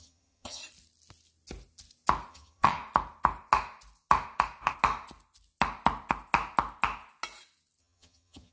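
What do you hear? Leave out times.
Meat cleaver mincing ground pork belly with chili and garlic on a round wooden chopping board.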